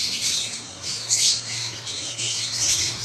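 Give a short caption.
Lovebirds chirping and chattering, a dense run of short, high, irregular calls over a steady low hum.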